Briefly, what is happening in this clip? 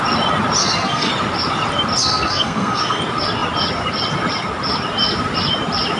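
Outdoor garden ambience.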